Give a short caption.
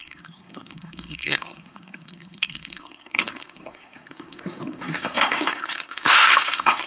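Close-miked ASMR mouth sounds: wet tongue and lip clicks in irregular runs.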